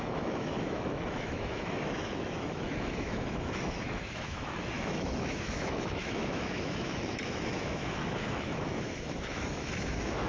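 Wind rushing over the microphone of a phone carried by a skier going downhill, mixed with the hiss of skis on snow. The noise is steady and loud, with two brief clicks and a rise in loudness near the end.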